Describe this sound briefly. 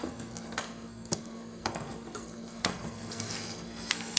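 Scattered clicks, knocks and clatter of a microwave oven's metal chassis and parts being handled and fitted back together, over a steady low hum.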